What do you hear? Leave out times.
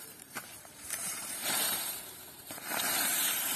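A rake dragged again and again through dry corn stalks and husks on bare soil, raking the crop trash into rows.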